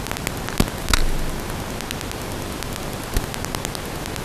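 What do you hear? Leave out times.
Radio static from an analog FPV video link: a steady hiss with irregular sharp crackles and pops, some bunched in quick clusters.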